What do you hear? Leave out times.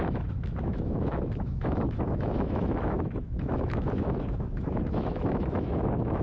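Wind buffeting the microphone of a camera carried by a runner at dash pace, a heavy steady rumble. The runner's footfalls strike in a quick, even rhythm under it.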